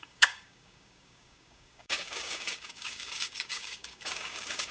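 A single sharp click, then from about two seconds in a clear plastic bag crinkling as it is handled.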